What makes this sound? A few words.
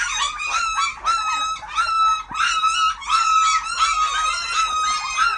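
puppy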